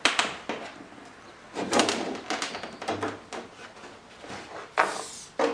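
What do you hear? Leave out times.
Cedar strips knocked and handled with scattered wooden clicks and taps.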